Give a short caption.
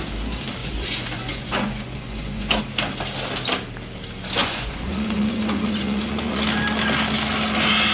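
Doosan DX140 wheeled excavator's hydraulic crusher jaws biting into reinforced-concrete rubble, with repeated sharp cracks and snaps of concrete breaking away from the steel rebar, over the drone of the diesel engine.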